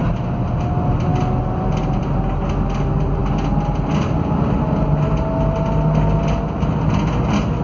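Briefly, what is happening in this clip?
Inside the rear of a Scania K320UA articulated bus on the move: its Scania DC09 five-cylinder diesel runs under a whine from the hub-reduction rear axle, with interior rattles.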